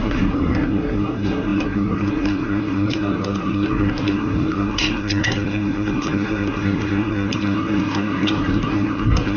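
Spoon and fork clicking and scraping on a plate in scattered light clinks while a person chews food, over a steady low hum.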